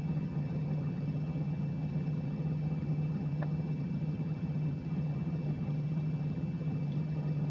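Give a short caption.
Cessna 310's twin piston engines running steadily at low taxi power, an even drone heard inside the cabin.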